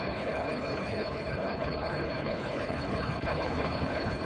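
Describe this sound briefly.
Diesel locomotive hauling a train of LHB passenger coaches, running steadily toward the listener on curved track. A continuous rumble of engine and rolling wheels, with a faint steady high tone above it.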